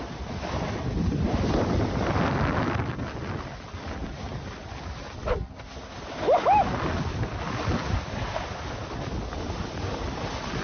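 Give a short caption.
A snowboard scraping and carving over packed snow on a downhill run, with wind buffeting the microphone in surges.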